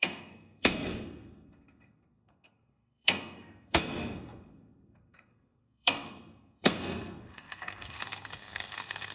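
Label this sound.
impacts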